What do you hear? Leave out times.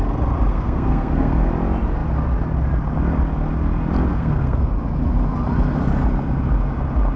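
Bajaj Pulsar motorcycle engine running as it is ridden slowly, its pitch rising and falling with the throttle, over a steady low rumble.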